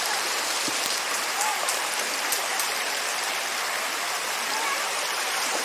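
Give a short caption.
Steady rush of water from a shallow stream flowing over a rock ledge at the top of a waterfall.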